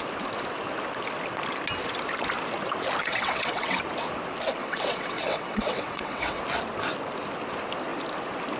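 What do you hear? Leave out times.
Mountain stream flowing steadily.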